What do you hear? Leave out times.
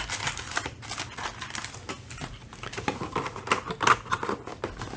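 Cardboard hobby box and plastic-wrapped trading-card packs of 2020-21 Panini Donruss Optic basketball being handled and opened, with on-and-off crinkling and tearing.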